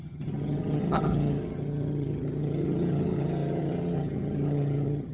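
A motor vehicle engine running close by, rising and falling in pitch. It comes in suddenly about half a second in and fades near the end.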